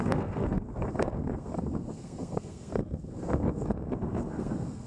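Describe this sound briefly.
Wind blowing across the microphone: a loud, uneven noise strongest in the low end.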